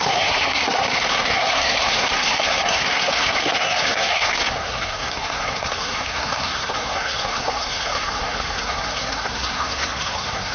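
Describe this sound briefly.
Shallow creek water running and trickling over rocks.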